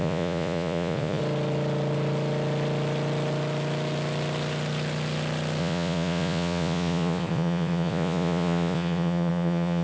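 1957 Chevrolet Bel Air's small-block V8 running straight off the headers with no exhaust pipes, extremely loud inside the cabin as it cruises at a steady highway speed.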